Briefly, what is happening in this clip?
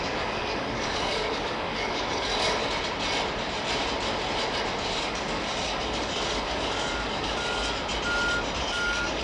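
Norfolk Southern freight train's cars rolling past with a steady rumble and frequent wheel clicks.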